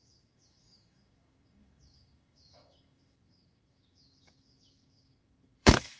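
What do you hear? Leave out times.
Small birds chirping in short, high notes.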